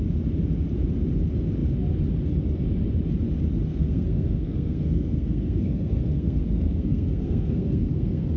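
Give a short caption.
Steady low rumble inside an airliner cabin in flight: engine and airflow noise, unchanging throughout.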